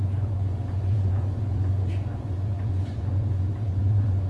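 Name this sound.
washing machine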